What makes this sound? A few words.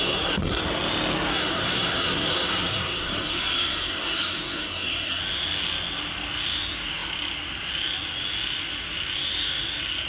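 camera handling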